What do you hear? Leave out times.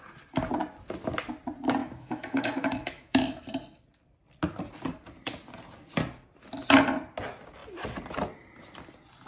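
Plastic packaging being handled and opened: a plastic bag crinkling, and a clear plastic clamshell being cut with scissors.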